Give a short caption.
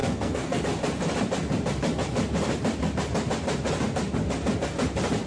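Marching drum band playing a fast, driving beat on snare-type drums, loud and dense.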